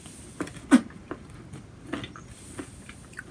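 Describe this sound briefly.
A person chewing a mouthful of food close to the microphone: faint, irregular wet mouth clicks.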